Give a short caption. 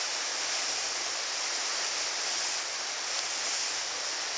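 A flooded, fast-flowing river rushing steadily, giving a loud, even wash of water noise with no break.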